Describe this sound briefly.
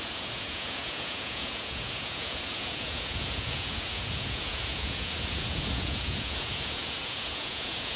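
Steady rushing hiss of falling water from Nan'an Waterfall, a 50 m cascade, with a few low rumbles underneath.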